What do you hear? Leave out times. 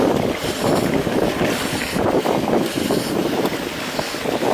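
Mountain bike riding over rocky dirt singletrack: steady wind rush on the microphone, with the tyres crunching over gravel and the bike clattering and rattling over stones.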